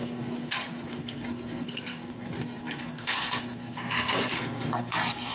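Small plastic toy fire truck clattering and rattling as a toddler pushes it along a hard floor: an irregular run of small clicks and knocks.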